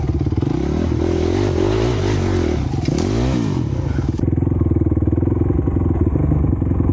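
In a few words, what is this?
dirt bike engine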